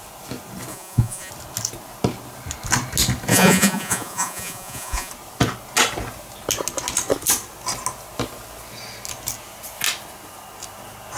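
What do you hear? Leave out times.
K'nex plastic rods and connectors being handled and snapped together: faint, irregular sharp clicks.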